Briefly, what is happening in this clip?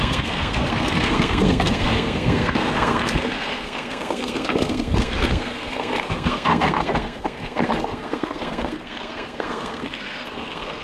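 Mountain bike descending a dirt singletrack: knobby tyres rolling over dirt and dry leaf litter, and the bike rattling and clicking over bumps, with wind buffeting the camera microphone in low rumbling gusts.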